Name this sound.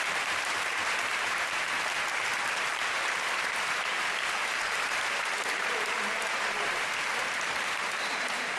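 applause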